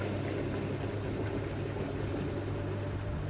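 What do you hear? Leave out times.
Washing machine running: a steady motor hum whose pitch shifts a few times.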